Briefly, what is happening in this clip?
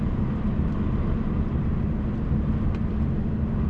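MAN TGX truck's diesel engine and road noise heard from inside the cab while driving along at a steady speed: a steady low drone that does not change.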